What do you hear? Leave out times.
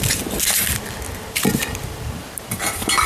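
Camp cookware and utensils being handled.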